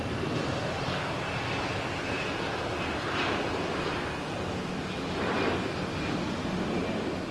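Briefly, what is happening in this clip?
Jet airliner engines at takeoff power.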